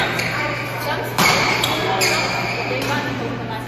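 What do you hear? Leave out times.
Badminton rackets striking a shuttlecock during a doubles rally.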